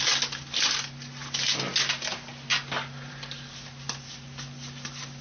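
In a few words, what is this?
foil wrapper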